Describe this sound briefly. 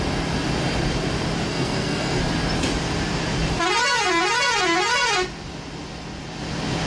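Ashok Leyland sleeper bus's diesel engine running steadily with road noise, heard from the driver's cabin at highway speed.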